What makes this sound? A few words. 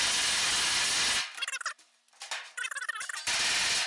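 power driver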